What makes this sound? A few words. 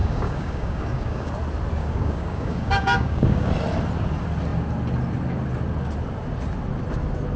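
street traffic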